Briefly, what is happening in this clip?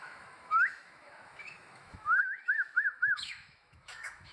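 Common mynas calling during a fight: a single rising note.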